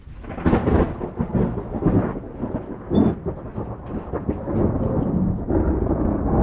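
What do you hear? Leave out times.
Thunder from a passing thunderstorm.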